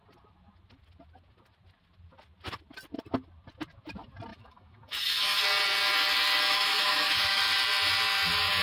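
A few light clicks and knocks, then, a little over halfway through, an AC TIG welding arc on aluminum strikes suddenly and runs with a steady, loud buzz from an ARCCAPTAIN TIG 200P welder.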